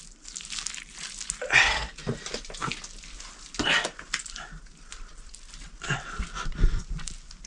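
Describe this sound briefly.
Hand slapping, pressing and smoothing wet mud plaster onto a wooden log, giving irregular squelches, crunches and soft slaps.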